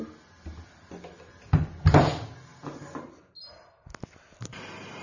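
Handling inside a front-loading washing machine's drum, with a few knocks and a louder rustling thump about one and a half seconds in and sharp clicks about three and a half seconds in. From about four and a half seconds in comes a steady rush of water filling the drum.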